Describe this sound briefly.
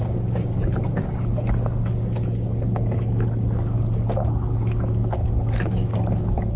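Water moving against a fishing kayak on calm shallow water, under a steady low hum, with light scattered clicks.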